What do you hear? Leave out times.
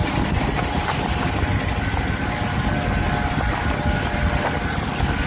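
Sailing yacht's inboard engine running under way, with wind on the microphone and water noise.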